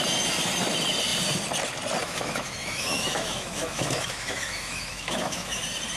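Two radio-controlled monster trucks racing: a steady high-pitched whine from their electric motors and gears, with a few knocks as they run over the ramps.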